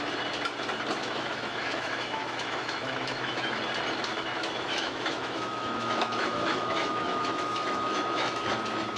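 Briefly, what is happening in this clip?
An old noodle-making machine running: its dough-sheeting rollers and drive clatter steadily.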